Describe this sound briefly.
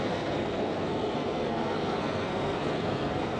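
Steady jet engine roar from a taxiing Airbus A380 at low thrust.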